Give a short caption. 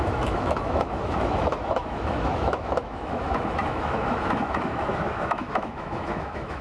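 Baldwin 4-6-2 Pacific steam locomotive running past close by.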